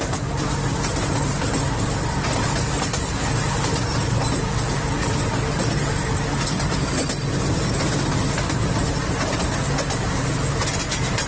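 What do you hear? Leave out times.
Miniature-railway carriage running along the track: a steady rumble of wheels on the rails, with frequent short clicks.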